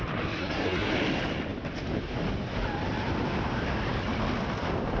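Snowboard sliding and scraping over chopped-up snow at speed, with wind buffeting the microphone as a steady rushing noise.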